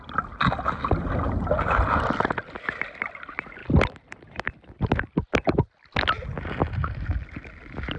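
Lake water moving against a camera microphone as it dips under and breaks the surface: muffled underwater gurgling and sloshing, with a run of sharp clicks and splashes in the middle as the camera comes up out of the water and goes back under.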